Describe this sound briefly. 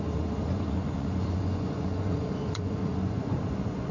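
Steady low drone of an idling engine.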